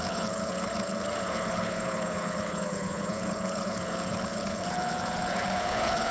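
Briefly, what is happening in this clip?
Tarot 250 racing quadcopter's brushless motors and propellers whining in flight, heard from the onboard camera.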